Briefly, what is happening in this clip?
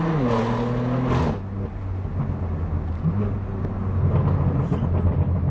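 BMW M4 F82's twin-turbo straight-six with a straight-piped exhaust, heard from inside the cabin under acceleration.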